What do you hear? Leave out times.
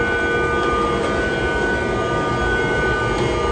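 Cordless stick vacuum cleaner running steadily: a whining motor over rushing air, as it is pushed across a tiled floor.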